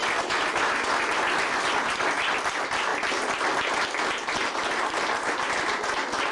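A small group of people applauding, a steady patter of many hands clapping.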